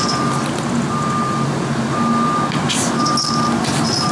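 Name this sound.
reversing alarm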